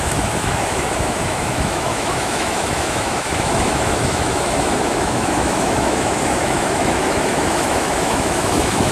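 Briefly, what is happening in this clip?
Steady rushing of choppy ocean water, with wind.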